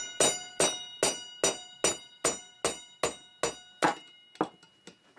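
Hammer tapping steadily on a drift to drive an old front wheel bearing out of a BMW motorcycle wheel hub. It goes about two and a half taps a second, each with a short metallic ring, and the taps grow softer as the bearing works loose. The tapping stops about four seconds in, with a few light knocks after.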